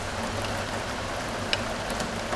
from/behind window, Mladinska, Maribor, Slovenia - rain, december